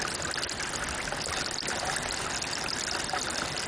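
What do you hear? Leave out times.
Spring water falling in a thin stream into a pond, a steady trickle and splash with scattered small drips.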